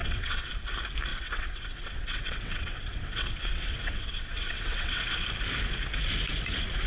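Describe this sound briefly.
Mountain bike riding down a snowy, muddy trail, heard through a helmet camera: steady wind rumble on the microphone with continuous tyre and trail noise and scattered short knocks from the bike.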